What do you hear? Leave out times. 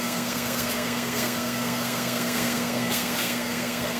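Plastic packaging crinkling and rustling as a toy mask is handled and unwrapped, over a steady mechanical hum with air noise, like a fan or air conditioner running.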